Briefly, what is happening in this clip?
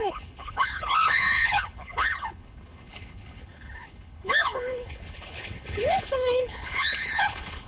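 A small flock of domestic geese honking.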